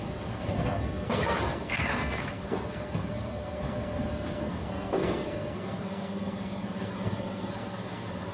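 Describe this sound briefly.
Cap injection moulding machine running, with a steady motor and pump hum made of several low tones.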